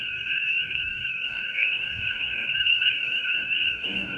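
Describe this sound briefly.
Dense chorus of coqui frogs: many overlapping two-note "ko-kee" calls merge into a steady, high, continuous chirring.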